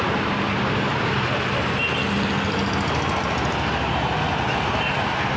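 Steady road traffic noise: a hum of engines and tyres, with motorcycles passing on the street.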